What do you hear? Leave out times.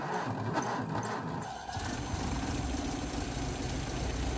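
1928 Ford Model A's four-cylinder flathead engine being cranked and starting.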